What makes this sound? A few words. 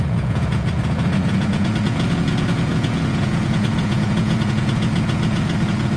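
motorcycle engine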